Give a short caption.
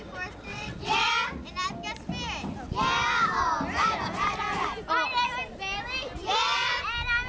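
A group of young girls' high voices shouting cheer chants together, in short phrases with brief pauses between them.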